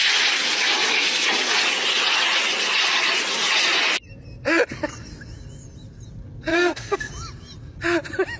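A pet blow dryer blasting air into a French bulldog's face, a loud steady rush of air that cuts off suddenly about four seconds in. After it come a low steady hum and a few short high-pitched cries.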